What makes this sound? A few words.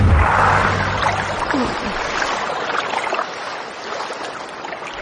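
water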